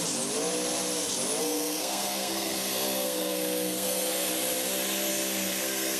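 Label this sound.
tractor engine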